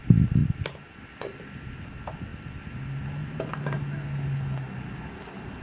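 A couple of low thumps at the start, then a few light clinks of a metal spoon against a saucepan as a shrink-sleeved Easter egg is dipped into hot water. A low steady hum lasts about two seconds in the middle.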